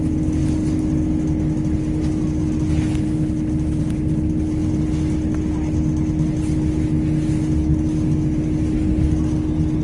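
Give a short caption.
Chiltern Railways Class 168 diesel multiple unit heard from inside the passenger saloon while running at speed: a steady low rumble from the underfloor diesel engine and the wheels on the track, with a constant droning tone over it.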